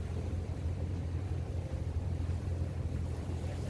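Motorboat engine running steadily while underway, a constant low drone, with wind buffeting the phone's microphone and water rushing past the hull.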